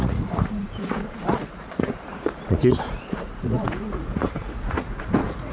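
Footsteps walking on a dry dirt track strewn with leaf litter, at a steady pace, with people's voices coming and going.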